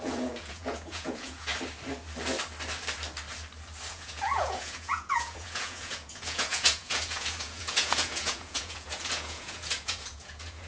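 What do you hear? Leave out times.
Cotton de Tulear puppies.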